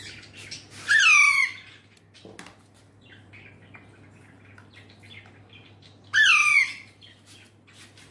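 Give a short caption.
Baby Alexandrine parakeets squawking.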